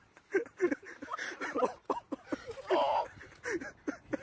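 Human voices making short, wordless exclamations and laughter-like sounds, with a louder outburst about three seconds in.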